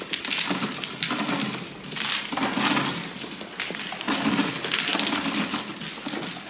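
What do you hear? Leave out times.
Plastic mahjong tiles clattering as they are swept across the felt and pushed into the centre opening of an automatic mahjong table: a dense rattle of clacks that swells and fades in waves.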